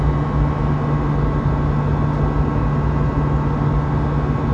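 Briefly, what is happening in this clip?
Airbus A320 cabin noise in the climb after takeoff: the jet engines and rushing air make a steady drone with a low hum and a few steady whining tones, unchanging throughout.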